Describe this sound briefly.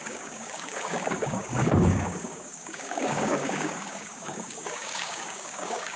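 Canoe paddle strokes.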